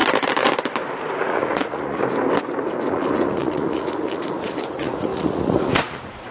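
Fireworks display: dense crackling of glittering stars, with sharp bangs of shells bursting about one and a half, two and a half and five and a half seconds in.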